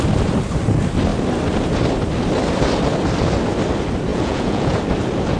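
Wind buffeting the microphone: a steady, rumbling rush with no clear boat motor note above it.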